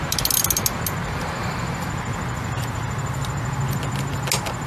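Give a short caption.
Small ratchet wrench clicking and clinking on the 10 mm bolts that hold a 2005 Ford Focus ZX5's fuel rail as they are worked loose.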